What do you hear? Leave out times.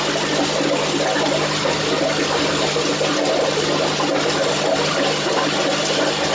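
Aquarium aeration bubbling steadily: a continuous fizzing, crackling stream of air bubbles through the tank water, with a steady low hum underneath.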